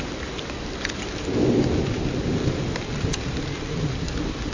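Distant thunder rumbling low, swelling about one and a half seconds in and fading out, over a steady hiss of rain and wind. Scattered light ticks are heard throughout.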